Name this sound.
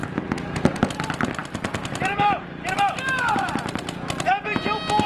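paintball marker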